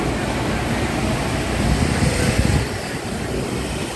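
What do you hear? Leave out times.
Street traffic: car engines running and passing.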